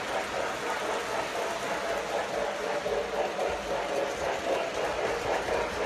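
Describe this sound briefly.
Electric model train running on its layout track: a steady rolling rattle of wheels on rails.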